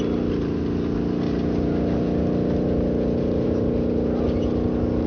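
Steady engine drone holding one pitch, a race car's engine at sustained high revs heard from far down the course.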